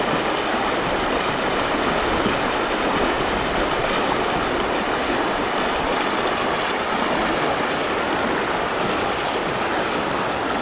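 Shallow, fast river water rushing over a stony riffle close by, a steady, unbroken wash.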